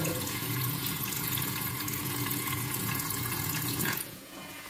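Thin stream of water from a kitchen tap running faintly into a stainless steel sink, steady, then stopping abruptly near the end.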